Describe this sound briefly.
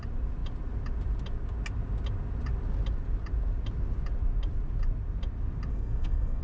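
Car driving on city streets: a steady low rumble of road and engine noise.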